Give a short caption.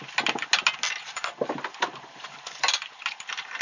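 Hand tools clinking and clicking against the transfer case's front output flange and its nut, in an irregular run of small sharp metallic taps.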